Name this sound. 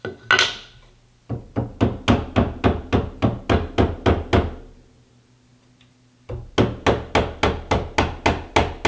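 mallet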